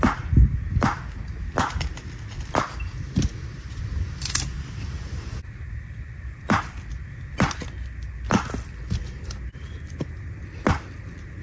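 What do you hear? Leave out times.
Firewood being chopped.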